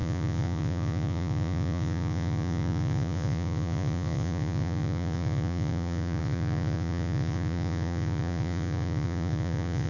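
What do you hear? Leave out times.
Outboard motor of an inflatable boat running under way.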